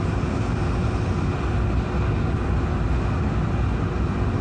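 Steady city background rumble from traffic and construction-site machinery, with a faint constant hum and no distinct events.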